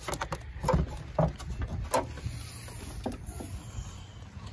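Car hood being released and lifted open: a series of metallic clicks and clunks from the latch and hood, the loudest about two seconds in, over a low steady rumble.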